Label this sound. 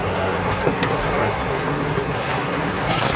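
traffic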